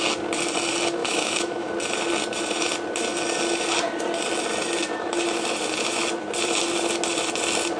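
Stick-welding arc crackling and sizzling as an electrode burns on an Arc200 inverter welder, with a steady hum underneath and frequent brief breaks in the crackle. The current is set too high, which the welder calls still too much fire.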